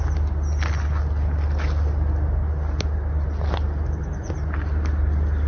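Footsteps on frozen grass, soft crunches about once a second, over a steady low rumble. A couple of faint high chirps sound in the background.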